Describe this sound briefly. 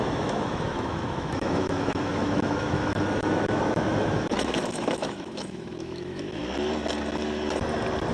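Adly 50 cc scooter engine running under way on a dirt track, with wind noise and scattered clicks and knocks over the engine.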